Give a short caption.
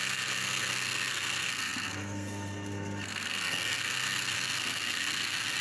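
Embroidery sewing machine stitching at speed while the hoop is guided by hand, with a steady high-pitched rattle.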